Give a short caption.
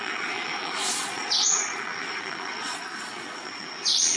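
Wild birds chirping.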